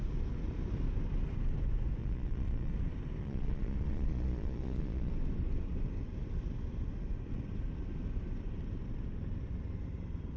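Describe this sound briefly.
Kawasaki Versys 650 parallel-twin engine pulling away.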